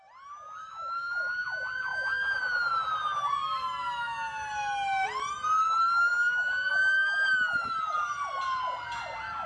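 Two emergency vehicle sirens sounding together. One is on a slow wail, rising and falling twice; the other is on a fast yelp, sweeping up and down several times a second.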